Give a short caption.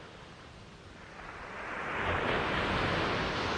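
Sea waves breaking and washing in.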